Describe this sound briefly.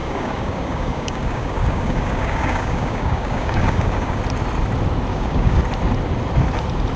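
Wind rushing over the microphone of a camera moving downhill, with road noise, growing louder as speed builds.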